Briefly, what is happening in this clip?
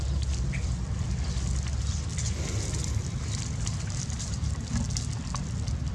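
Dry palm fronds crackling and rustling under a puppy as it squirms and rolls on its back on them, over a steady low rumble.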